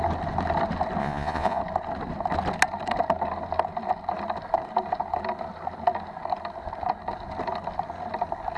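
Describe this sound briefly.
Mountain bike riding over a loose, stony dirt track: steady crunching and rattling from the tyres and bike, with rumble from wind on the microphone.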